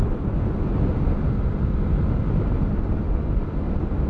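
Yamaha YB125SP's 125 cc single-cylinder engine running steadily at cruising speed, mixed with heavy wind and road noise on the bike-mounted microphone.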